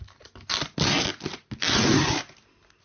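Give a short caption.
Packing tape being ripped off a cardboard shipping box in a series of short, loud tears, with quieter rustling and handling of the cardboard flaps between them.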